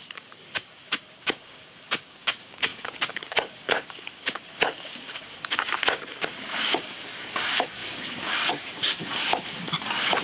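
A knife chopping a banana stem into thin slices on a wooden block, in sharp, even chops about three a second. From about halfway, the chopping becomes less regular and mixes with the rustle of the shredded stem being handled.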